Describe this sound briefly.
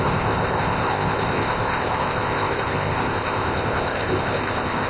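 Steady splashing of a small waterfall: water pouring in thin streams off a stone wall into a shallow pool.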